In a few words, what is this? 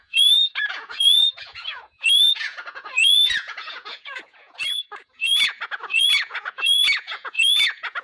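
grey francolin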